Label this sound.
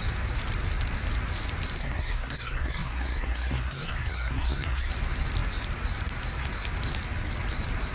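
cricket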